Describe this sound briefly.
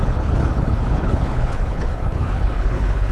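Honda XL750 Transalp's parallel-twin engine accelerating on the road.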